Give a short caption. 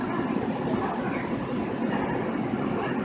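Siemens S200 light-rail train in an underground station, a steady rumble as it draws along the platform and stands with its doors open.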